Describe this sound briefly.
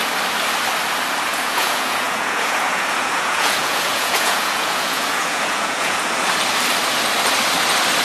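Churning wash of water along the hull and stern of a passing inland motor cargo ship.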